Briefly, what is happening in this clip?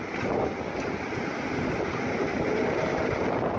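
Terex TSR60 skid steer loader running.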